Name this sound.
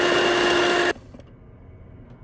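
hand mixer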